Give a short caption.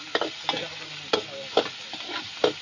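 Metal spatula scraping and knocking against a steel wok as aromatics and vegetables fry with a steady sizzle. The knocks come at irregular intervals, several in a row.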